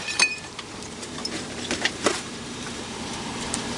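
Rear-loading garbage truck's engine running with a steady low hum, with a few sharp knocks and clatters from the debris being loaded; the loudest knock comes a little past two seconds in.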